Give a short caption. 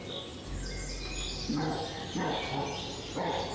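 Woodland birds chirping and singing.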